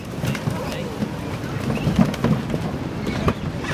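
Mute swans being caught by hand in wooden rowing skiffs: short bird calls among scattered knocks and splashes, with voices in the background.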